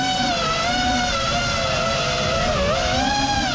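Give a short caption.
FPV quadcopter's motors and propellers whining, the pitch rising and falling continually with the throttle, over a rushing noise.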